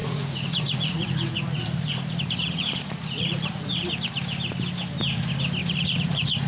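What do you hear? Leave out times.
A brood of serati (Muscovy-cross) ducklings peeping without pause, many short high cheeps overlapping.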